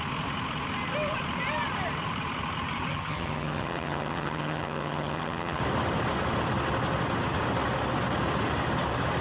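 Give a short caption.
Indistinct voices over steady vehicle noise.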